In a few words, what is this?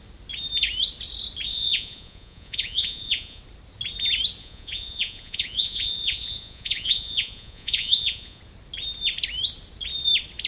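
flowerpecker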